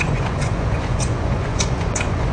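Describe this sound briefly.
A person chewing food.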